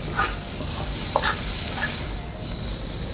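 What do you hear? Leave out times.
Food sizzling in a hot frying pan while a utensil stirs and scrapes it, with short knocks against the pan now and then.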